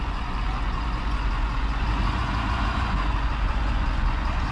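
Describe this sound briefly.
Ford F-250 Super Duty pickup engine running under load as it slowly pulls a fifth-wheel travel trailer forward.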